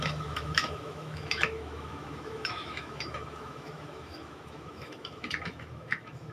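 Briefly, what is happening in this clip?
Irregular light metallic clicks and clinks as the clutch parts of a motorcycle engine (hub, plates and springs) are handled and fitted by hand.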